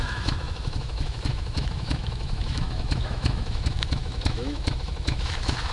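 Trials motorcycle engine idling with an uneven, knocking beat.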